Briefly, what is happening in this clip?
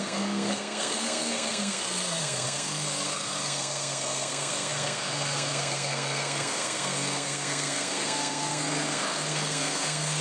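Turbocharged diesel Pro Stock pulling tractor engine running hard under load as it drags the weight-transfer sled down the track.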